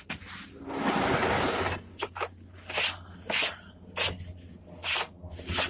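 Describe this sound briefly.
Handling noises on a walk-behind lawn mower.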